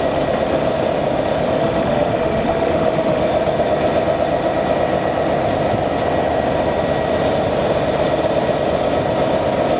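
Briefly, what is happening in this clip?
Class 67 diesel-electric locomotive's two-stroke V12 engine running as the locomotive moves slowly, with a steady whine above the engine note.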